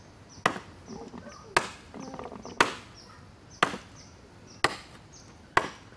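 Sharp chopping strikes on wood, evenly spaced about one a second.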